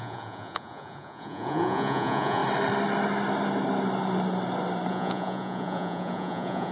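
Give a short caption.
2005 Sea-Doo RXT jet ski's supercharged four-stroke engine. It runs close by and eases off.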